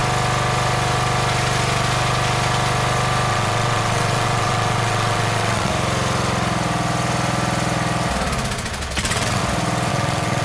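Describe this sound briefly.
Kohler engine of a Toro LX460 lawn tractor running steadily at idle.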